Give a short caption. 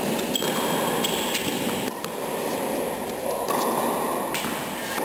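Tennis ball being struck by rackets and bouncing on a hard court during a rally.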